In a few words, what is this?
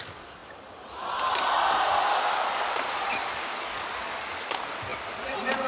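badminton rally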